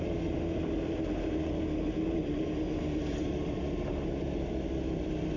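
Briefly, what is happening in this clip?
A vehicle's engine running on the road over a steady rush of road and wind noise.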